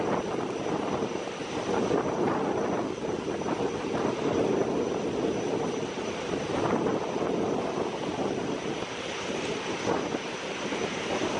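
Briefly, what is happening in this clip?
Jet airliner engine noise.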